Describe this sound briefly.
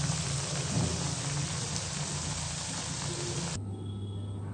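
Goat tripe sizzling as it fries dark in oil in a pan, a steady crackling hiss.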